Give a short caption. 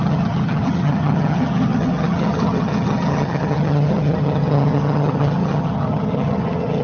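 A field of late model stock cars' V8 engines running together at a steady, moderate pace as the pack circles under caution.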